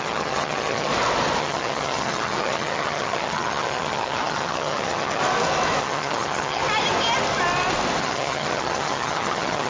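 Steady noise of water pouring and splashing at a water park, with a background babble of voices and a few children's voices rising briefly about six and a half seconds in.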